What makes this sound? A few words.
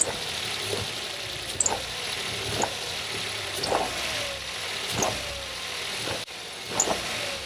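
serpentine belt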